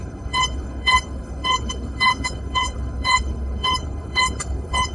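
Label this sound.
metal detector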